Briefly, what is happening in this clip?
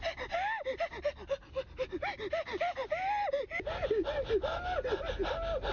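A man's voice crying out.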